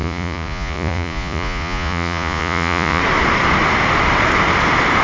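Heavy rain falling, with an uneven low rumble underneath. The rain grows steadily louder from about two seconds in.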